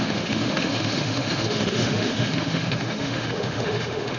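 Water pouring in a steady stream from a glass pitcher into a plastic tub of dye liquid, splashing into it and gradually getting quieter.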